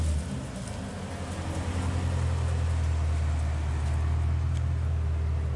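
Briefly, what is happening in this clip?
2010 Camaro SS's 6.2-litre LS3 V8, breathing through long-tube headers and an MBRP exhaust, idling with a deep, steady exhaust drone.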